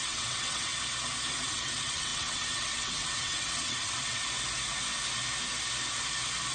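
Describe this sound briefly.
Water running steadily from a bathroom tap, an even rushing hiss with no change in level.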